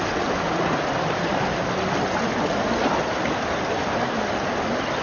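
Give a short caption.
River water running steadily over shallow rapids, a continuous rushing.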